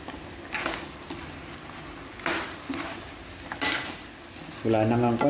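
A spatula stirring pork adobo in a pan, knocking and scraping against the pan three times, over a soft sizzle of the pork cooking in its oily sauce.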